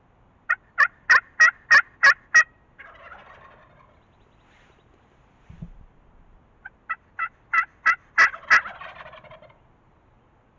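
Two runs of loud, sharp turkey yelps, about seven notes each, each answered by a quieter rattling gobble from a wild turkey gobbler; the second gobble cuts in over the end of the yelping.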